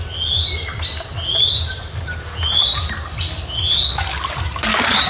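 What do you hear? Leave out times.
Water trickling and pouring in irregular bursts.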